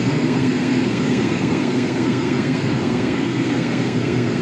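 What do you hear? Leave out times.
Freight train of rail tank wagons rolling past, a steady noise of steel wheels running on the rails.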